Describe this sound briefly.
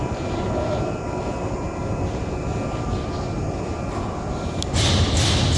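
The chain-driven spindle conveyor of a UV painting line runs with a steady mechanical hum and rumble.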